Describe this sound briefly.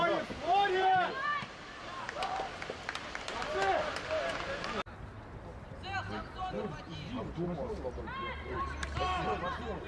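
Players and coaches shouting and calling to one another across an outdoor football pitch, their words indistinct.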